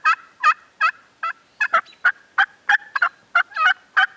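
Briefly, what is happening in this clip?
Wild turkey yelping.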